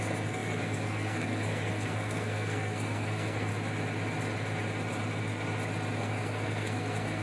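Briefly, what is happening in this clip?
A tractor engine running steadily under load while it pulls a round baler that is taking in hay, heard from inside the cab. It makes a constant, unchanging drone with a strong low hum.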